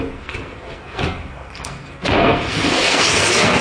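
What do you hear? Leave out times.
Wooden crosscut sled sliding across a table saw top with the saw switched off. There are a few light clicks.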